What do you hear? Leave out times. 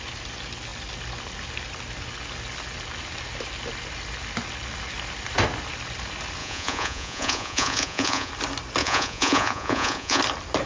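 Food sizzling in a nonstick wok.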